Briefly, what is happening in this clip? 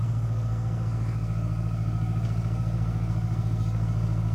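Komatsu PC60 mini excavator's diesel engine running steadily close by as the machine digs with its bucket.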